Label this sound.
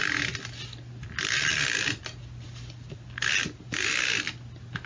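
tape runner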